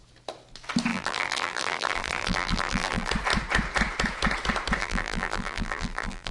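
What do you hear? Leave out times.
Audience applauding.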